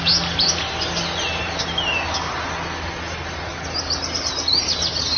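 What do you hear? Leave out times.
Sedge warbler singing: long runs of rapid, varied notes, phrase after phrase with brief breaks, over a steady low hum.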